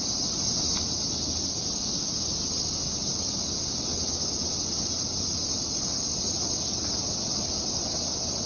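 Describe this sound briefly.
Steady, high-pitched chorus of insects, likely crickets, shrilling without a break, with its loudness shifting a little at a couple of points.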